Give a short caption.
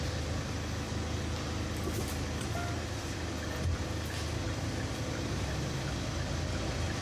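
Hyundai Tucson's diesel engine idling steadily, with a few sharp clicks.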